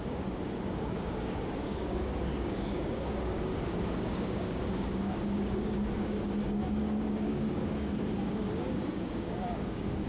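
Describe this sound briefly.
Steady city street traffic.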